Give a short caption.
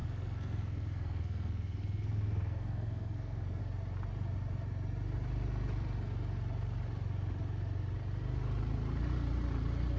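Diesel engine of a backhoe loader running with a steady low rumble.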